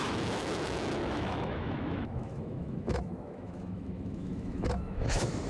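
Blue Angels F/A-18 twin-engine fighter jet roaring past very low, the loud roar starting at once and lasting about two and a half seconds. After it comes a lower rumble broken by three sharp cracks.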